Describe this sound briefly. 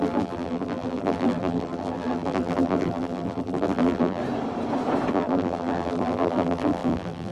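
Narrow-gauge railway carriages of the Ffestiniog and Welsh Highland lines running on the track.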